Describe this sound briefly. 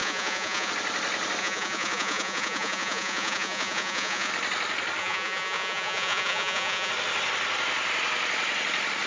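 A motor or engine-driven machine running steadily.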